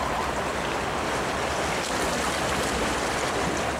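Steady wash of wind and water lapping at the jetty, with no single sound standing out.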